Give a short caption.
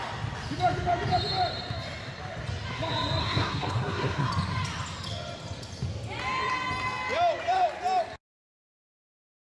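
Gymnasium ambience: basketballs bouncing on a hardwood court and indistinct voices of children and adults, echoing in a large hall.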